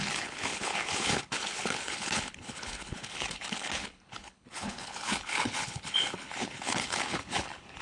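Crinkly silver plastic packing wrap being crumpled and pulled by hand around a coilover shock in a cardboard box, an irregular run of crackling rustles with a short lull about halfway through.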